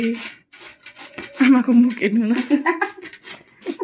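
Dough being worked by hand on a board: repeated short rubbing, scraping strokes, about three a second. A woman's voice sounds over them, loudest in the middle.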